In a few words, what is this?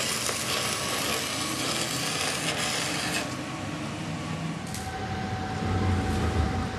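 arc welding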